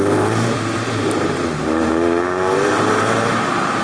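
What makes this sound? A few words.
car exhaust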